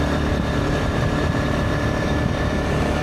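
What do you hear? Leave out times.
ATV engine running steadily while riding along a gravel road.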